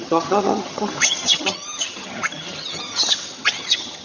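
Baby macaque crying in distress: a lower whimper about half a second in, then a series of four or five shrill, high-pitched screams.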